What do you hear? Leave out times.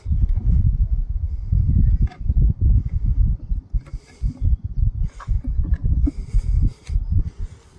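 Wind buffeting the microphone in irregular gusts of low rumble, with short lulls, and a few light handling clicks.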